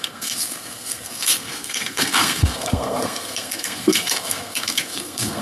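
Small metallic clicks and taps of an Allen key working the faceplate bolts of a bicycle handlebar stem, irregular and light, with a dull knock about two seconds in.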